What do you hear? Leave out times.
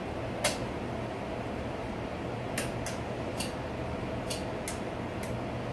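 Sharp, irregular clicks over a steady low hum.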